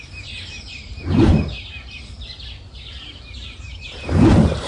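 Birds singing: one repeats a short chirp at one pitch, about five times a second, over other higher notes. Two brief low rumbles, about a second and a half and four and a half seconds in, are louder than the birdsong.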